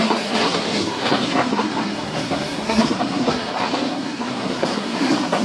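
Off-road 4x4's engine heard from inside the cabin, its pitch rising and falling again and again as it revs, with scattered knocks and rattles.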